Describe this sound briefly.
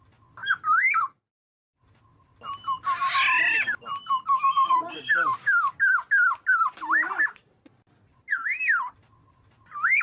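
Black-naped oriole calling.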